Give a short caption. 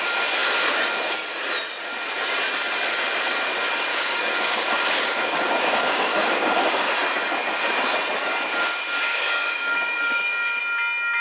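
Freight cars of a mixed freight train rolling past close by, wheels rumbling and clattering on the rails, with scattered clicks and squeals.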